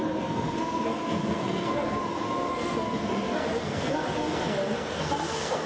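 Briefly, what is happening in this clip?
Class 66 diesel-electric locomotive with its EMD two-stroke diesel engine running, drawing a freight train of tank wagons slowly past at close range.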